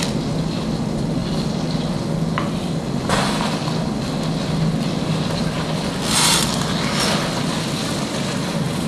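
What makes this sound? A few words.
boiling water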